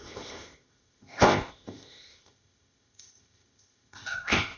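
Handling sounds at a sewing table, with the machine not running: a soft rustle, then a loud dull thump about a second in, a small click, and a second thump near the end.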